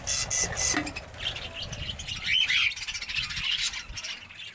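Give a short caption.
Budgerigars chattering: a constant, busy mix of short chirps and squawks.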